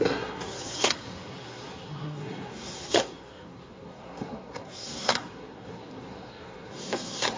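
Sharp clicks of plastic dashboard trim snapping into place, about six, several coming after a short scrape of plastic being slid and pressed, over the steady hum of a factory floor.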